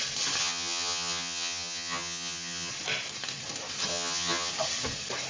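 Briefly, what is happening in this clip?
Chopped onion and tomato sizzling in hot olive oil in a pot as they are sautéed, with a wooden spoon scraping and clacking against the plate and pot in many short knocks as the ingredients are pushed in and stirred.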